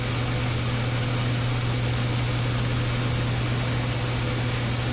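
Steady low hum under an even hiss: room tone, with nothing changing through the stretch.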